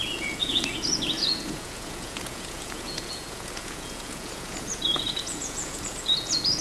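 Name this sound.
songbird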